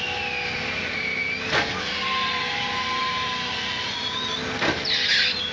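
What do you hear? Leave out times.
Truck-mounted concrete pump test-running on its repaired hydraulic main pump.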